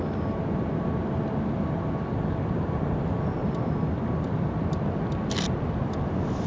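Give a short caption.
Steady low rumble of a large cruise ship manoeuvring in port.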